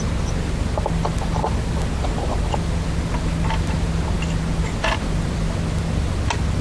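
Steady low background rumble with a faint steady hum, and a few soft clicks and ticks: a small cluster about a second in, then single ones later. No rifle shot is fired.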